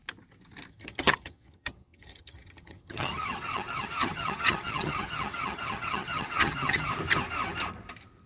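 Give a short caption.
Keys jangle and click at the ignition.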